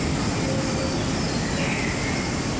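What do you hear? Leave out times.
A steady low rumble of moving walkways and the tunnel's air handling.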